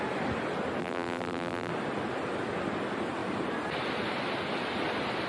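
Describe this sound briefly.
Shallow rocky river rushing steadily over boulders and small rapids.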